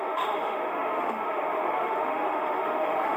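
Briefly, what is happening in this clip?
Volvo FE bin lorry's diesel engine running steadily at the kerb.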